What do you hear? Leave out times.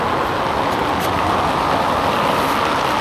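Road traffic on a city bridge.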